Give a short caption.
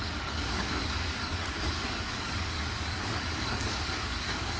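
Floodwater rushing and churning fast over the ground: a loud, steady wash of water noise with a low rumble underneath.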